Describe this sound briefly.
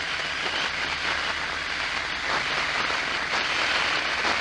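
Steady rushing hiss of wind and road noise from a vehicle on the move.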